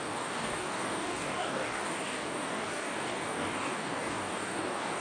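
Steady rush of a shallow river's water flowing around the wader's legs and over its rocky bed.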